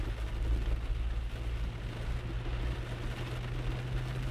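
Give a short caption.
Heavy rain falling on a moving car, heard from inside the cabin over a steady engine hum and the rumble of tyres on the wet road.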